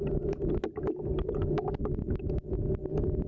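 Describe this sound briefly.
Underwater sound picked up by the camera: a steady low droning hum with many scattered sharp clicks and crackles throughout.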